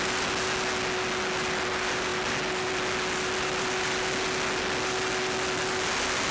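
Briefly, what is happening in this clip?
Apprentice S15e's brushless electric motor and propeller giving a steady whine at one pitch, heard from a camera on board the plane under loud wind rush over the microphone in strong gusty wind.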